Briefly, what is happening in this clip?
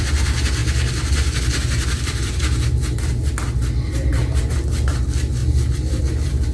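Omega 10048 boar-bristle shaving brush swirled over a lathered face: a faint, rapid, scratchy swishing of bristles through shaving-soap lather against skin and stubble, as the lather is built up with added water. A steady low hum sits underneath.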